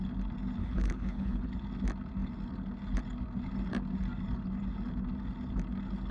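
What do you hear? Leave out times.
Bicycle riding noise: a steady, loud rumbling hum with occasional sharp rattles and clicks.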